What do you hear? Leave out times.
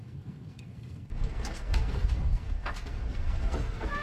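Soldiers boarding an armored vehicle.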